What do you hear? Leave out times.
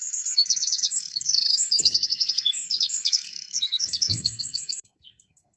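Songbirds singing in rapid, high trilled phrases.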